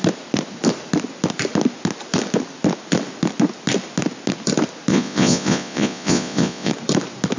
Sound effects > Natural elements and explosions
Rhythmic Rain Drops on Vegetation
studio recording of water dripping onto leaves, imitating the sound of rain. Stereo file, can be split into 2 mono tracks for different rhythms. or just as is with the nice polyrhythm that I got here.